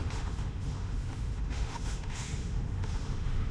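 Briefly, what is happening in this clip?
Handling noise from a 10-inch car subwoofer being turned over in the hands: scattered light knocks, rubbing and rustling.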